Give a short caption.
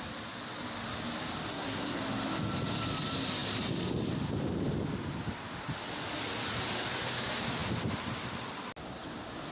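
Road traffic on a city street.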